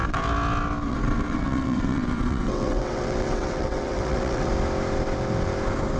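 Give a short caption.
Aprilia Tuono V4 Factory's 1100 cc V4 engine pulling on the road, its pitch rising and falling again and again with the throttle.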